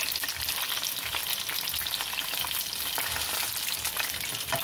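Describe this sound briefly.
Red snapper halves frying in hot oil in a nonstick skillet, sizzling and crackling steadily with frequent sharp pops as the fish's juices spatter in the oil. A slotted spatula scrapes and turns the fish in the pan.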